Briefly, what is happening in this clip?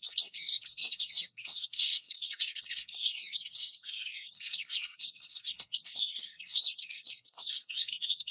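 Caged finches, European goldfinches among them, singing: a continuous, rapid, high twittering that never pauses.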